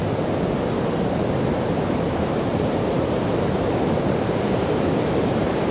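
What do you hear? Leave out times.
Sea surf breaking and washing up a beach: a steady rush of waves.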